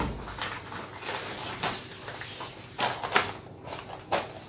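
Plastic milk sachets and grocery packaging rustling as they are handled and moved, with a few sharper crinkles and light knocks.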